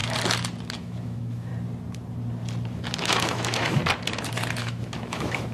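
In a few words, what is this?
plastic bag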